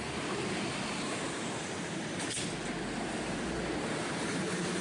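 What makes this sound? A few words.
armoured vehicle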